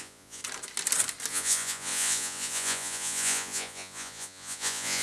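Newspaper wrapping crinkling and rustling as hands unfold it from a package: a steady run of small dry crackles, briefly quieter just after the start.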